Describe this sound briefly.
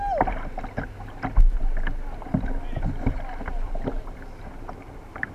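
Kayak paddle strokes splashing in river water, with the rush of moving whitewater around the boat.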